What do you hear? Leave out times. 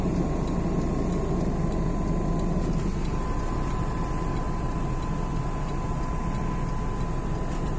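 Steady cabin noise inside a stationary car with its engine running: an even low rumble with a thin steady high tone over it.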